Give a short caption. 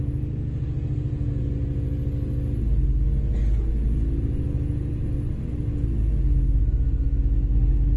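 A MAZ-203 city bus heard from inside the passenger cabin, its engine rumbling as it pulls away from a stop.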